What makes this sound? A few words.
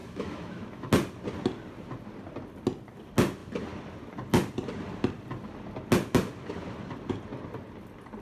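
fireworks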